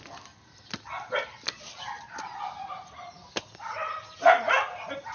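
Short, repeated pitched animal calls, loudest about four and a half seconds in, with two sharp clicks, one about a second in and one past three and a half seconds.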